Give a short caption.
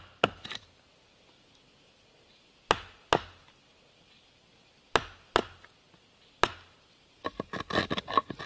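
A steel carving blade chopping into fresh green wood: sharp knocks in quick bursts of several strikes, with pauses between bursts.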